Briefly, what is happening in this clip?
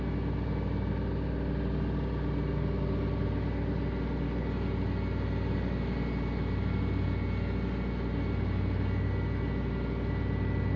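Compact tractor's engine running steadily under mowing load with its mowing deck engaged: a constant drone with a slow, regular waver.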